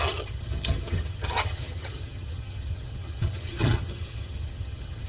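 Handling noises as a closed laptop is moved off a wooden desk: a short scrape at the start, a few light knocks, then two dull thumps about three and a half seconds in, the second the loudest.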